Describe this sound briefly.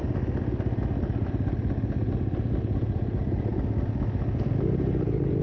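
Off-road dirt bike engine running as it is ridden along a trail, its revs rising and falling again and again as the throttle is worked on and off.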